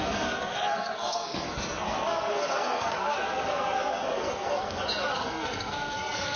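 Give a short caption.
Basketball game sound in an indoor arena: a ball being dribbled on a hardwood court in repeated thuds, with voices from players and the crowd.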